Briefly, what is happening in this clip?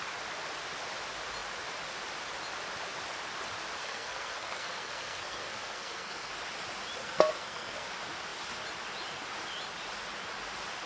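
Steady rushing outdoor ambience, a stream-like hiss.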